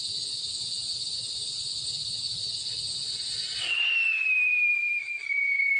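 Tube-type whistle firework (a 'dugong') hissing steadily as it pours out smoke, then about three and a half seconds in it breaks into a loud whistle whose pitch slowly falls.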